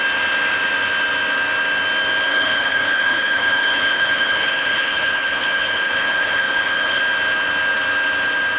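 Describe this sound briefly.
Helicopter cabin noise: a steady high whine with several held tones over a constant rush of engine and rotor noise, heard from inside the cabin.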